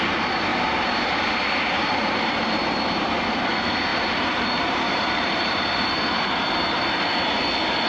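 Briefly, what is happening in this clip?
Boeing 747-400F freighter's four turbofan jet engines running loud and steady, a high steady whine over the rushing roar.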